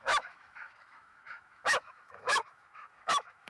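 Dog barking: five sharp, loud barks at uneven intervals, with a few fainter short yips between them.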